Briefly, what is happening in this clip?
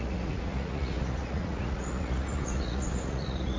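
Outdoor ambience: a steady low rumble of distant city traffic.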